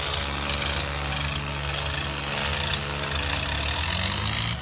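Diesel tractor engines running steadily at high load in a tug-of-war pull, with the exhaust pouring black smoke. The pitch rises slightly near the end.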